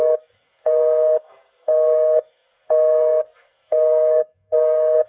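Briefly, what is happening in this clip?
Telephone busy signal.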